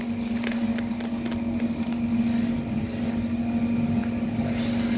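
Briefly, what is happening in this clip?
A steady mechanical hum of constant pitch, like a running motor.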